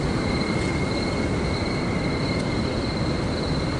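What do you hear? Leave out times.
Forest ambience: insects trilling steadily at one high pitch, over an even background hiss.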